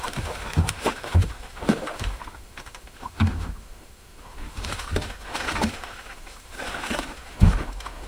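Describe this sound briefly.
A hooked redfish thrashing at the side of a skiff as it is landed by hand.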